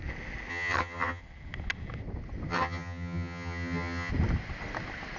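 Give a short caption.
Uneven low rumble of wind on the microphone, with a few sharp clicks of handling.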